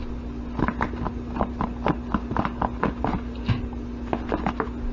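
Squirrel legs being shaken in a plastic container of flour breading: an irregular run of quick taps and knocks as the pieces hit the plastic, stopping about a second before the end. A steady low hum runs underneath.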